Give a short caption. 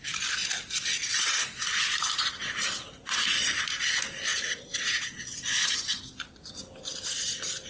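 Origami paper being folded and creased by hand: bursts of crisp rustling and crinkling, with short pauses between folds.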